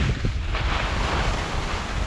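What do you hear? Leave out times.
Wind rushing over the camera microphone while skiing downhill, a steady low rumble, with the hiss of skis scraping across chopped-up snow swelling and fading on each turn.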